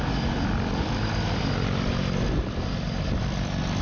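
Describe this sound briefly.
Twin-engine propeller plane running on the ground close by: a loud, steady engine-and-propeller drone with the rush of prop wash blowing over the microphone.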